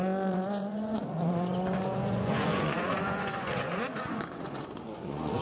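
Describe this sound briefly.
Rally car engines revving hard through the gears, the pitch climbing and dropping back with each shift as the cars race round a tarmac circuit stage.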